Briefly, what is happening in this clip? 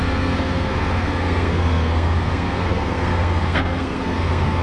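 Volvo A30C articulated hauler's diesel engine running steadily.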